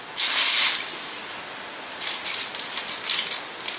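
Cookie wrapper rustling and crinkling as it is handled: a short rustle about half a second in, then a run of small crackles a couple of seconds later.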